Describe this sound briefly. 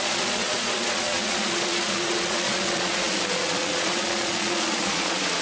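Twin-turbocharged engine of a two-wheel-drive pulling truck running flat out under load as it drags the sled, its pitch wavering up and down as the revs rise and sag.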